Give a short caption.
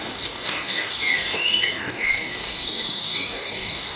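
Several songbirds singing together: a mix of short chirps and whistled glides.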